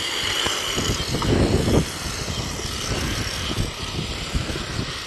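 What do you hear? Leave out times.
HSP Flying Fish 1/10-scale 4WD RC drift car running, its motor whining high and wavering in pitch.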